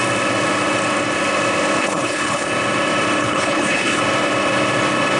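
Wood lathe running at steady speed, a constant hum of several even tones, while sandpaper is held by hand against the spinning wooden captive ring, adding a light steady hiss.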